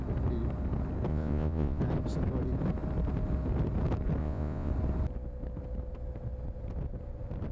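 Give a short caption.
BMW R1200 GSA boxer-twin engine running at a steady highway cruise, mixed with heavy wind noise on the bike-mounted microphone and a steady note held throughout.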